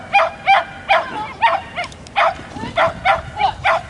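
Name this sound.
dog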